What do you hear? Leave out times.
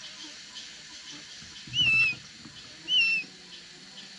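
Eagle at the nest giving short, high whistled calls, each a single note that slurs downward.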